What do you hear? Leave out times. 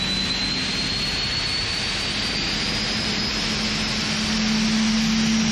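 Drag-racing engine running in a shop, with the high whine of its centrifugal compressor rising steadily in pitch throughout, over a steady low engine drone.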